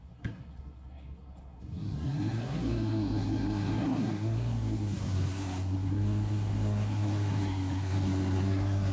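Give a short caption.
Yamaha Wolverine side-by-side's 1000 cc parallel-twin engine revving and pulling, its pitch rising and falling, in several separate stretches with short lulls between.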